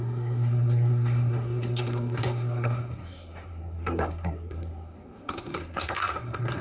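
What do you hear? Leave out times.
Irregular clicking and rattling, like hard plastic feeding-bottle parts knocking against the pot in boiling water, comes in clusters over a low, steady rumble.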